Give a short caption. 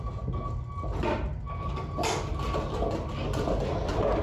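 Remote-controlled competition robot driving and turning on a carpeted field.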